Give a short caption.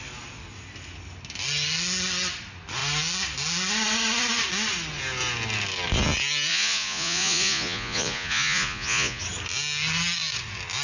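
Large-scale RC cars driving hard: their motors rev up and down in repeated bursts, the pitch rising and falling with each throttle blip.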